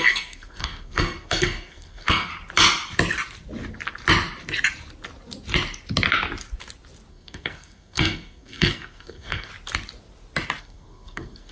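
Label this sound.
slime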